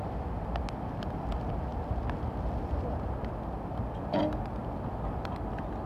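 An Olympic recurve bow is shot: one sharp snap with a brief ring, about four seconds in, over a faint steady outdoor background.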